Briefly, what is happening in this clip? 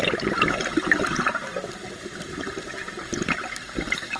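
Scuba regulator breathing underwater.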